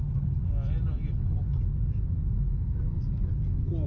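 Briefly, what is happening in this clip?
Steady low road and tyre rumble inside the cabin of a moving Honda Grace hybrid sedan.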